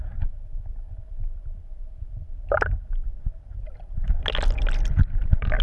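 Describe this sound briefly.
Muffled underwater rumble of water moving over a camera housing as a freediver descends.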